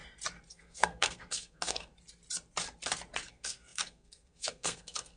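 A deck of tarot cards shuffled by hand: a run of sharp, irregular card slaps and clicks, about three or four a second.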